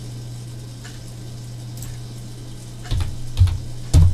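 Computer keyboard keystrokes and mouse clicks: a few light clicks spaced out, then a cluster of louder taps and thuds near the end, over a steady low hum.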